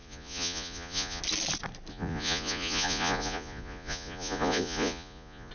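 Metal jangling and clanking in three bursts of clinks and rattles as a steel wheel boot is handled and pulled out of a vehicle's cargo area. The sound dies down about five seconds in.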